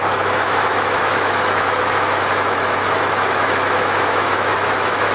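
A vehicle engine running steadily close by, a constant even noise that does not rise or fall.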